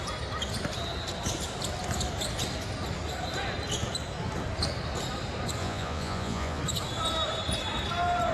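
Basketball game play on a hardwood court in a large, echoing hall: a ball bouncing, repeated sharp knocks and short high squeaks over a steady background of hall noise. Voices call out on and around the court, most clearly late on.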